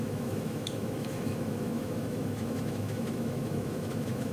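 Soft brushing of a damp watercolor brush over textured paper, with a light tick about a second in, over a steady low room hum.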